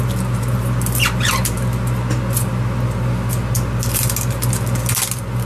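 Thin plastic wrapping crinkling and clicking in scattered bursts as an eye crayon is unwrapped by hand, with a sharper click about four and a half seconds in and another near the end, over a steady low hum.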